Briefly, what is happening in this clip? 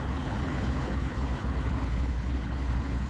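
Norfolk Southern diesel locomotive approaching at speed, its engine running with a steady low drone over the train's rolling noise.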